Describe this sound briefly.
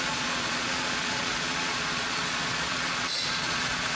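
Large sawmill band saw and its log carriage running with a steady mechanical hum and hiss as a monkeypod log is carried up to the blade.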